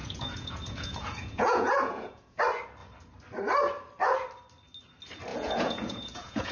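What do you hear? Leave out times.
A dog barking and yelping in a run of short calls.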